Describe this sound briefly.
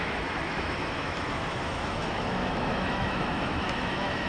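Diesel locomotives hauling a passenger train, a steady engine drone that eases slightly as the train runs away.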